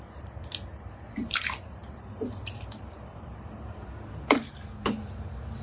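Wooden spoon stirring a chunky coconut soup with tofu in a Thermomix's stainless steel bowl: wet squishing with a few sharp clicks as the spoon knocks the bowl, over a low steady hum.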